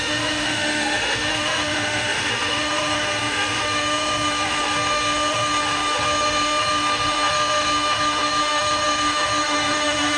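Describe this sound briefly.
CNC wood lathe's router spindle running steadily as it mills a wooden billiard cue blank.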